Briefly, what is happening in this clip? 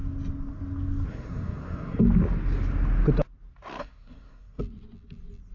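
Workshop handling sounds.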